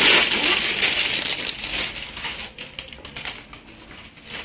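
Thin plastic wrapping crinkling as a wrapped part is pulled out of a foam-lined cardboard box, loud at first and dying away over about two seconds, then a few light rustles and clicks.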